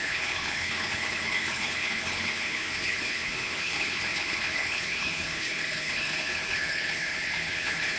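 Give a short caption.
Quad bike engine running steadily under way across sand, heard from on board with a constant rushing noise over it.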